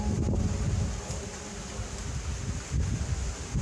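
A pause between a man's phrases into a microphone: low, even outdoor background noise with a few short, soft low thumps.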